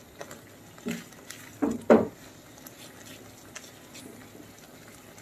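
Silicone spatula stirring and scraping a thick semolina and sugar-syrup mixture in a pan: soft, quiet squishing and scraping, with a couple of louder strokes about one and a half seconds in.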